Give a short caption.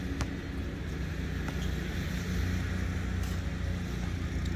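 Outdoor basketball-court ambience: a steady low rumble of distant road traffic, with scattered sharp knocks from the ball and shoes on the court and faint voices.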